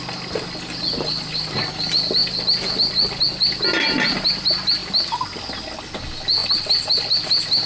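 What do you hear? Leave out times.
Water running and splashing.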